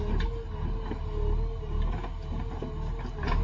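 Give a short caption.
JCB 3DX backhoe loader working: its diesel engine runs steadily with a wavering whine over it and scattered clanks and knocks.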